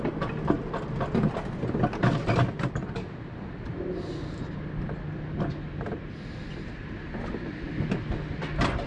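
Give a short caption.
Mountain coaster sled running along its steel rail track: a steady rumble from the wheels with a constant low hum, broken by frequent irregular clacks and knocks.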